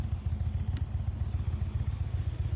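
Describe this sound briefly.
Indian Roadmaster's V-twin engine idling steadily, with a fast, even low pulsing.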